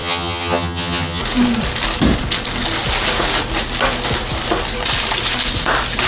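Plastic freezer-pop sleeves crinkling and rustling as they are handled and opened, with a few sharp clicks and taps.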